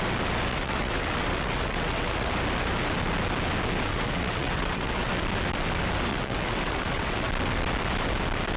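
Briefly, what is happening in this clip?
Loud, steady static hiss from an analog FPV video link's audio channel.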